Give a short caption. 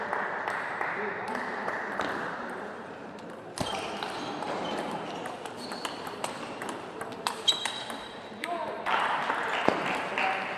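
Table tennis rallies: the plastic ball clicks sharply off bats and table in quick alternation, over a hall's background of voices.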